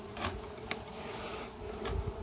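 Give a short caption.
Honey bees buzzing around a hive, a steady hum.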